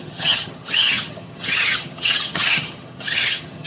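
A sticky lint roller rolled back and forth over a fleece hoodie to lift lint before heat pressing: about seven quick strokes, roughly two a second, stopping shortly before the end.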